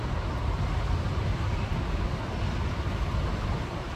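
Powerful storm wind blowing in gusts and buffeting the microphone: a deep, wavering rumble under an even rushing hiss.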